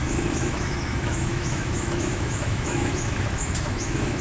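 Outdoor roadside ambience: a steady low rumble of traffic and idling cars, with a short high chirp repeating about three times a second.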